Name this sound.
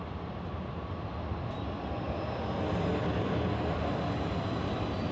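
traffic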